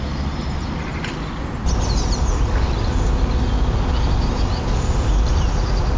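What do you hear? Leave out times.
Outdoor ambience.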